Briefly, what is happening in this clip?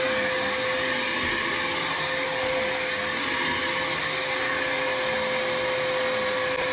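Upright vacuum cleaner running on carpet, with a steady motor whine.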